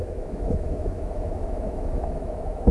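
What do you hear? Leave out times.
Muffled underwater sound of flowing stream water picked up by a GoPro in its waterproof housing: a steady low rumble with a few dull knocks scattered through it.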